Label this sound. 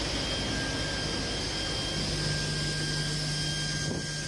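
fire engine pump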